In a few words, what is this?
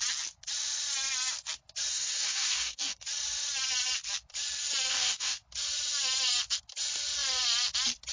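electric ratchet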